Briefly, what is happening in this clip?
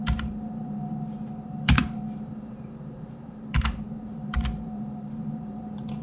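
Computer keyboard keys and mouse buttons clicking now and then in short irregular clusters, over a steady low electrical hum.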